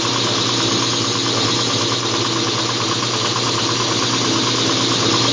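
Belt grinder running steadily with a carbon-steel knife blade held to the abrasive belt to grind the edge: a constant motor hum under the hiss of steel being ground.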